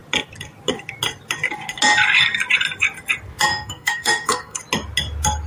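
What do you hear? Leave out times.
Metal spoon stirring cream into milk in a glass bowl, clinking and ticking against the glass in quick, uneven strokes with a light glassy ring.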